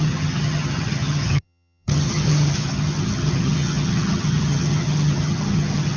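Steady low rumble with an even hiss, like distant traffic, cutting out to silence for about half a second a little over a second in.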